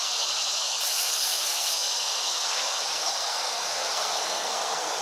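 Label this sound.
insects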